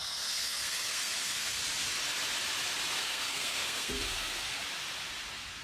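Compressed air hissing through the rear air-ride suspension's air line and manual paddle valve as the air bags are cycled. The hiss starts suddenly, holds steady, then fades away over the last couple of seconds.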